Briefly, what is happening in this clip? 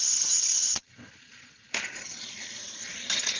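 Small battery-powered Thomas & Friends toy train motors and gears whirring with a high buzzing rattle as the engines run on plastic track. The whirring stops and restarts several times.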